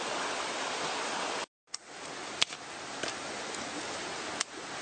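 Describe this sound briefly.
Steady rushing noise, like water running.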